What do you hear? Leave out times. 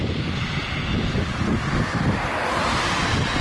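Wind rumbling on the microphone over the steady noise of road traffic.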